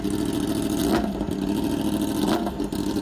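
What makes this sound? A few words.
motorcycle engine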